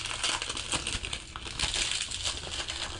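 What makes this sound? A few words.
foil wrapper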